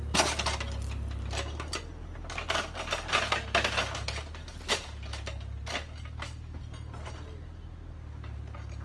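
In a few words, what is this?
excavator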